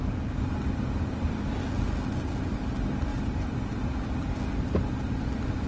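Steady low rumble with a faint hum inside a Tesla Model 3's cabin as it reverses slowly under Autopark, with a faint click about four and a half seconds in.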